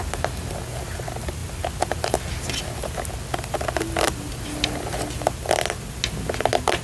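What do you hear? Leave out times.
A rubbery spiked squishy toy (Cottondale Googly Bunny) squeezed, pinched and stretched by hands: soft squishing and rubbing of its spikes with scattered small clicks and taps and a few brief squeaks.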